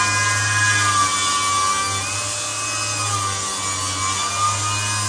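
Spindle moulder running with its power feed: a steady whine over a low hum, the whine shifting slightly in pitch about a second in and again near the middle.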